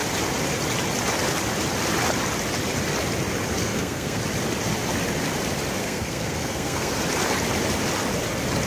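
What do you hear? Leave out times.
Steady rushing noise of a fast-flowing river in flood, mixed with wind buffeting the phone microphone.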